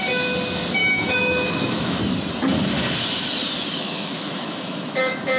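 Train stopped at a station before departure: a short chime of changing tones plays, then the sliding doors close with a sharp clunk and a falling hiss of air from the door mechanism. Two short beeps sound near the end, the signal to the driver that the doors are shut.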